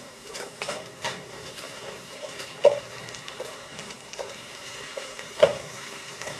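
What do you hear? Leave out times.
Wooden spoon stirring chopped onions, bell peppers and bacon in a nonstick skillet, with a few separate scrapes and knocks against the pan and quiet between them.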